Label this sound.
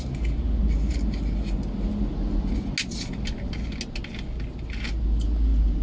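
street traffic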